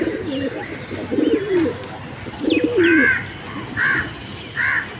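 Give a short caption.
Domestic pigeons cooing faintly.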